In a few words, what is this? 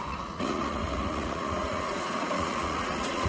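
bulldozer engine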